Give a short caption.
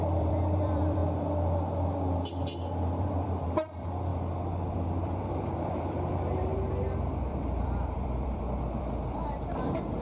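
Congested mountain-road traffic: a heavy truck engine runs with a steady low hum while car horns toot and voices call out.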